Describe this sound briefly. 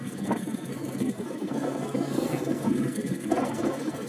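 A motor vehicle's engine running steadily as it travels along a road, with a rushing road noise underneath.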